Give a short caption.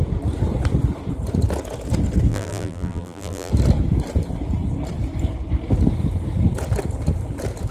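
Continuous low rumbling and rustling noise with scattered clicks.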